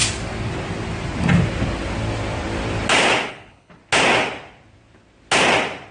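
Three pistol shots from a Rock Island Armory Tac Ultra FS HC, a 1911-style handgun, about three, four and five and a half seconds in, each sharp and trailing off with echo. Two fainter clicks come earlier.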